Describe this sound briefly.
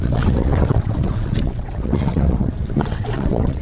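Kayak paddle strokes, the blades dipping and splashing in the water at an uneven rhythm, with water washing along a sit-on-top kayak's hull. Steady wind buffets the microphone underneath.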